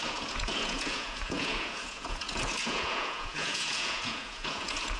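Ball hockey play on a concrete floor: a string of quick knocks and taps from sticks and ball, with thuds and scuffing noise that swells and fades several times.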